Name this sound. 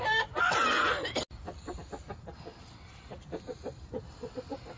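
chicken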